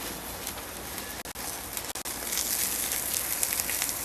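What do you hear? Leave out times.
Open wood fire crackling and hissing under meat on a grill grate, with frequent small snaps and a few sharper pops.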